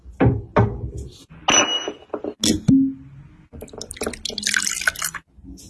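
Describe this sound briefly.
A fish fillet, likely eel, sizzling and crackling on a hot grill, a steady hiss full of small pops.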